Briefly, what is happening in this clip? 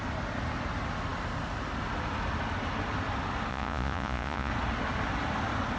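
Steady road-traffic noise.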